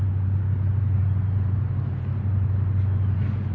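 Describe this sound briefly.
Steady low hum and rumble with a hiss over it, like vehicle or traffic noise.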